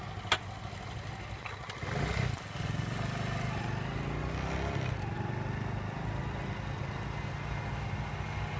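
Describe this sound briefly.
Tractor engine running steadily under load as it drives a straw reaper, a continuous low drone.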